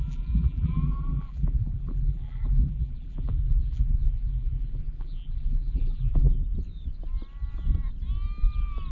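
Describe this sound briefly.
Wind rushing over the microphone.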